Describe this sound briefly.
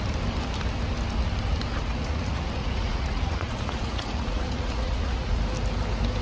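Heavy rain falling in a forest.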